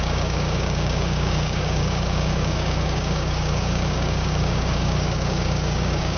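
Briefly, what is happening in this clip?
Woodland Mills HM126 portable band sawmill with its 14 hp engine running steadily at speed.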